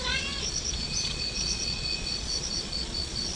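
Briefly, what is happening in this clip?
Outdoor ambience of insects trilling steadily in quick high pulses, with birds chirping and calling now and then, and a couple of faint clicks.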